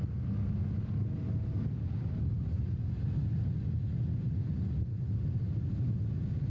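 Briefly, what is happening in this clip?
A vehicle's engine running as it drives.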